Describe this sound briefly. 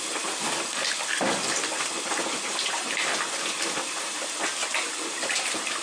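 Cooking pots, lids, plates and utensils clinking and knocking, over a steady sizzling hiss from the aluminium pot on the charcoal stove.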